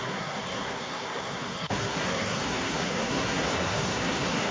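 Parvati River rushing over boulders: a steady hiss of fast white water, a little louder after a short break about one and a half seconds in.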